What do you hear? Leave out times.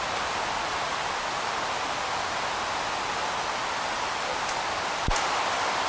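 Steady background hiss with a few small sharp clicks of a precision screwdriver and tiny plastic model-kit parts being handled.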